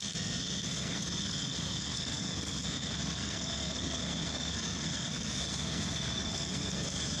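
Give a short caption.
Steady, high-pitched insect drone, likely a chorus of cicadas or similar insects, over a low, constant background rumble.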